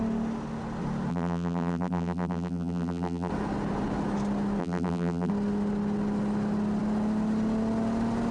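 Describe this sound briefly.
Nissan 370Z's V6 engine under load on a race track.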